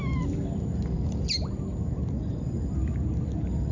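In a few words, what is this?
monkey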